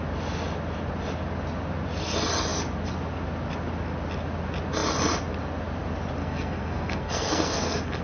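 A person slurping Chapagetti instant noodles: several loud slurps, the strongest about two and a half, five and seven and a half seconds in, with a fainter one about half a second in. A steady low hum runs underneath.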